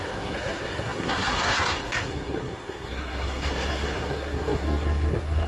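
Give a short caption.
Steady low rumble of a car's engine and road noise heard from inside the moving car.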